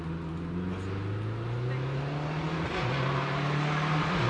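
Subaru Impreza rally car's turbocharged flat-four engine pulling hard and getting louder as it approaches. The note climbs and drops sharply twice, about three seconds in and again near the end, as it changes up a gear.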